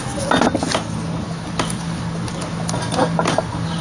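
Hands handling and fitting bent steel exhaust tube sections: a few sharp clicks and knocks, the loudest about half a second in and a quick cluster near the end, over a steady low hum.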